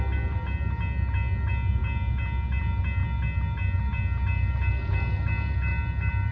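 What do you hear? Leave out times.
Railroad grade-crossing warning bell ringing steadily and repetitively over a low steady rumble.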